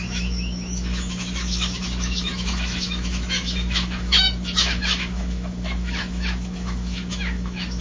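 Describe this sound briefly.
Zebra finches calling.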